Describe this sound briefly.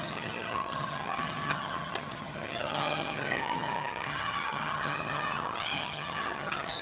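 A basketball bouncing on a hardwood gym floor during play.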